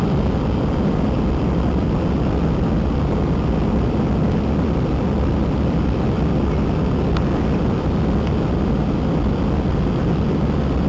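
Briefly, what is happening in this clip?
Steady cabin roar inside an Airbus A319-111 in flight: engine and airflow noise from its CFM56 turbofans, heard from a window seat over the wing.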